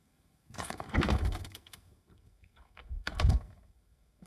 Sound effects > Objects / House appliances
Fridge open/close
Stereo recording of fridge opened and closed